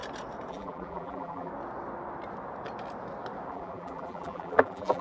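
Steady background hiss of outdoor ambience, with a few sharp clicks of gear being handled and stowed, the two loudest near the end.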